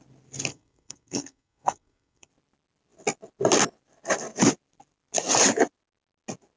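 Cardboard postal box being opened: irregular crackles and snips as packing tape and cardboard are cut and pulled with scissors, with a sharp crack about four and a half seconds in and a longer rustle just after.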